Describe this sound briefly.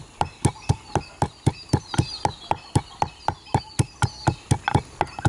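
Wooden pestle pounding garlic and spices in a wooden mortar.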